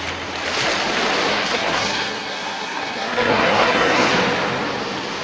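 Ocean surf: waves breaking and washing, swelling twice, about a second in and again around three and a half seconds in.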